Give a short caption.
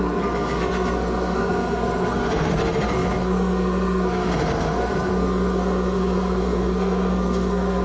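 Sewing machine running in steady stretches with a few short pauses, stitching the sides of a bag closed.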